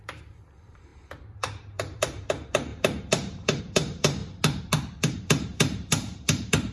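A hammer tapping repeatedly at the edge of a truck's rear differential cover to break it loose, a steady run of sharp blows about three to four a second that starts about one and a half seconds in.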